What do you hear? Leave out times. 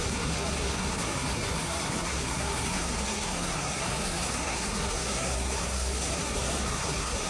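Steady low rumble of heavy truck engines and road traffic.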